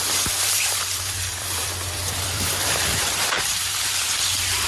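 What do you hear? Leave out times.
Tall grass and brush rustling and crackling as people push through it on foot.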